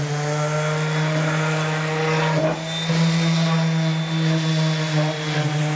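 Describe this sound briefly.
Electric random orbital sander with 80-grit paper running continuously on a plywood panel, sanding down torn-up face veneer. A steady motor hum whose pitch wavers slightly as the sander is moved across the board.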